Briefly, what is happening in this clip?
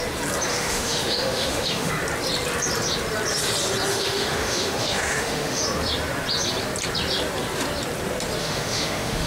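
Small birds chirping on and off in the background.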